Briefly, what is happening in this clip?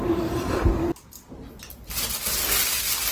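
A crusty caramelized pastry being torn apart by hand, its crust crackling and crunching in scattered clicks.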